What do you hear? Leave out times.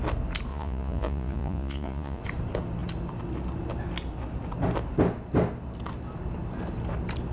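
Close-miked mouth sounds of a person eating grilled pork neck and raw vegetables: chewing, biting and wet lip-smacks.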